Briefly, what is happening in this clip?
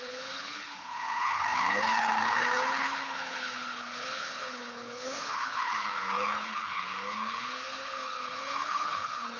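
BMW 328's straight-six engine revving up and down while the spinning rear tyres squeal and smoke through donuts.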